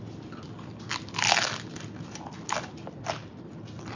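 A bite into a taco followed by crunchy chewing. The loudest crunch comes about one and a half seconds in, with a few smaller crunches after it.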